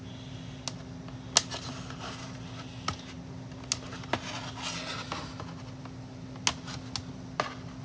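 Scattered sharp snips and clicks with light rustling of plastic packaging: scissors cutting a doll's accessories free from their plastic tray.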